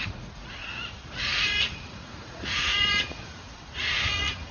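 A crow cawing repeatedly: three drawn-out caws, each about half a second long and about a second and a half apart, after a couple of fainter, shorter calls at the start.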